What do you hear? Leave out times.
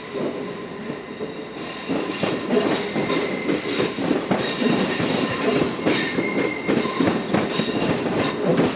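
SBB double-deck electric passenger train rolling past, its wheels squealing in several steady high tones and clattering over rail joints and points.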